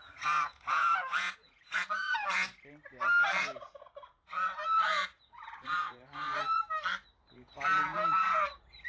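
White domestic geese honking loudly and repeatedly, one call after another with short gaps between.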